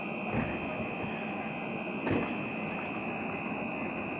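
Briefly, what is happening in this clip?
Pesa Elf electric multiple unit standing at the platform.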